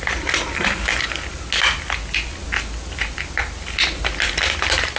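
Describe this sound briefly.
Scattered small clicks, taps and crinkles of plastic toy parts and packaging being handled.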